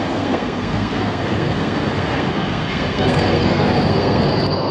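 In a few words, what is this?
turboprop aircraft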